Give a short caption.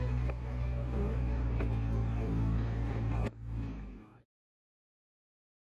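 Kubota RTV 900's three-cylinder diesel engine running loud and steady at constant revs while the stuck vehicle's wheels spin, with no four-wheel drive engaged.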